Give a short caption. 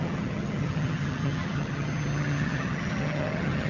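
Off-road 4x4 engines running and revving, their pitch rising and falling as the vehicles drive across and climb a grassy slope.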